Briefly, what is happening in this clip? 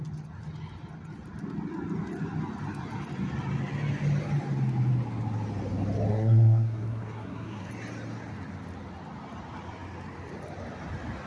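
A motor vehicle passing by.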